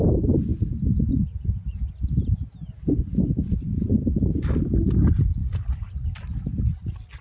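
Low, irregular rustling and thudding as hands work through grass and wet mud, with a few sharp clicks about four and a half seconds in.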